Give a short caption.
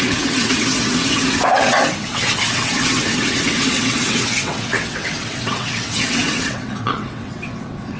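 Water running from a tap into a sink.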